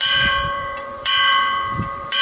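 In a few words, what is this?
crossing bell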